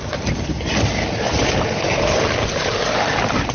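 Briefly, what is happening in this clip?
Rustling and scraping of a person crawling over a crawlspace floor.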